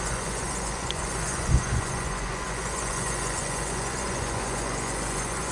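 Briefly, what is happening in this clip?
Steady low hum and hiss of car engines idling at a closed level crossing.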